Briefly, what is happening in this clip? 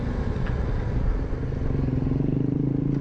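Motorcycle engine running steadily under way, heard from on the bike with wind rumble.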